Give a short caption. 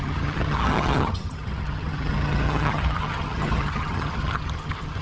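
Tow truck engine idling steadily.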